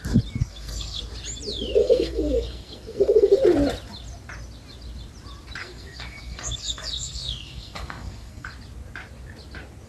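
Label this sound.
pigeon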